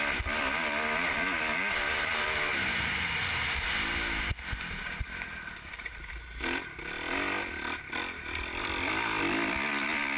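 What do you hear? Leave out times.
Motocross dirt bike engine revving up and down, its pitch climbing and dropping again and again as the throttle opens and closes, with a few sharp knocks along the way.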